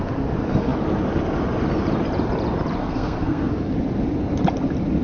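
Steady low rushing outdoor noise at the riverbank, with a couple of sharp clicks about four and a half seconds in.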